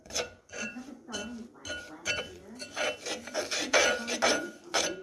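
A fork scraping and stirring grainy sugar and honey in a nonstick pot, not yet melted. It makes a quick, repeated rasping, about two or three strokes a second.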